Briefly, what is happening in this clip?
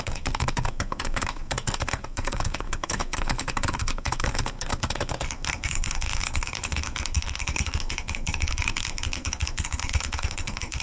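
Steady typing on two keyboards in turn.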